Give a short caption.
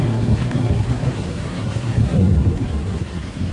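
Steady hiss of heavy rain.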